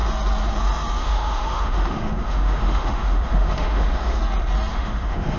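E-Ride Pro SS 72-volt electric dirt bike ridden along a trail: a steady electric motor whine that wavers up and down with speed, over a heavy low rumble of wind on the microphone.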